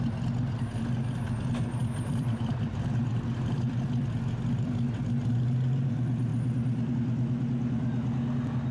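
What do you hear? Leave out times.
1969 Dodge Charger's V8 engine idling steadily.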